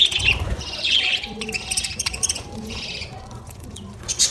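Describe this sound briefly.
A flock of budgerigars chattering and chirping together, many birds at once in a dense, unbroken stream of calls.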